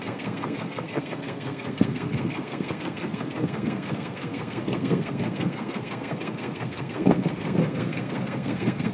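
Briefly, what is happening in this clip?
Small fishing boat's engine running steadily while the pot hauler winds a lobster pot's line up from the sea.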